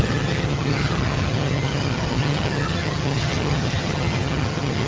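Double-stack container train's loaded well cars rolling past close by: a steady, loud rumble of steel wheels on rail, with a few faint, brief high squeaks.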